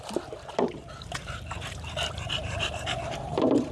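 A dog panting close by in quick, shallow breaths, with one brief louder sound about three and a half seconds in.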